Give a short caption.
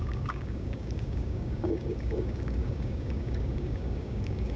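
Two cats lapping and chewing a liquid cat treat from a metal bowl, wet licking clicks scattered irregularly over a steady low rumble.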